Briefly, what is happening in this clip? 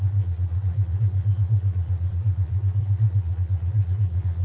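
Theta-wave tone.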